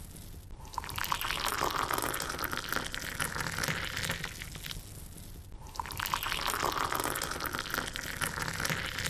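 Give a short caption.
Rushing, gushing water, looped.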